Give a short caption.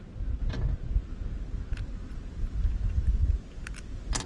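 Small steel nuts, washers and terminal parts of a tractor starter solenoid clinking as they are handled and set down on a steel checker-plate deck.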